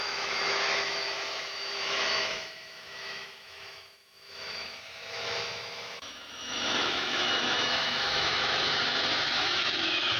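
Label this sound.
table saw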